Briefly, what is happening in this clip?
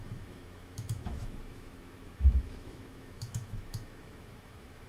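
Scattered clicks of a computer mouse and keyboard, a few in quick pairs.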